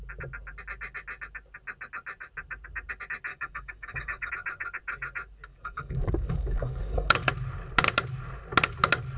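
A duck call blown in quick chattering runs of about a second each, a rapid feed-call rhythm. Past the halfway mark it gives way to louder rustling and handling noise, with four or five sharp knocks close together as the hunter moves in the blind.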